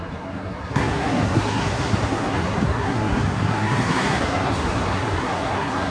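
Seaside ambience: a steady rush of sea waves with wind buffeting the microphone, which jumps suddenly louder about half a second in.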